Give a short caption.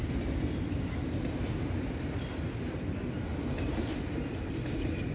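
Autorack cars of a long freight train rolling past: a steady, loud rumble of steel wheels on rail.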